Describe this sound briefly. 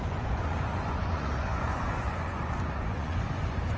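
Steady hum of city traffic.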